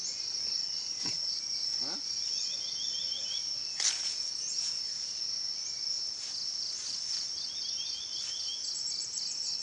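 Steady high-pitched insect chorus. Twice, a lower chirping in short rapid runs breaks in over it. A sharp knock about three and a half seconds in, with a few fainter clicks and rustles from handling and walking.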